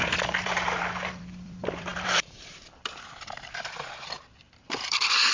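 Snowboard sliding along a ledge rail: a long grinding scrape with a steady low hum that cuts off abruptly about two seconds in, then a second, shorter loud scrape near the end.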